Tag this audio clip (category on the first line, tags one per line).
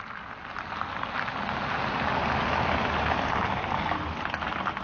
Sound effects > Vehicles
driving
electric
vehicle